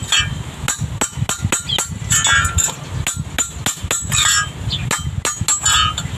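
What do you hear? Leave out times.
Small hammer tapping on a stainless steel exhaust whistle tip.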